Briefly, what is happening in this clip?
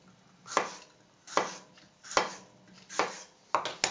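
Kitchen knife slicing a yellow bell pepper on a wooden cutting board.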